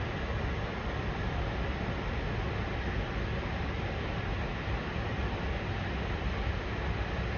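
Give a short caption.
Steady noise of an Airbus A350 airliner at cruise altitude, heard inside the aircraft: a constant low rush with a lighter hiss above it, unchanging throughout.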